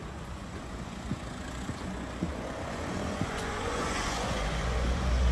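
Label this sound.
truck engine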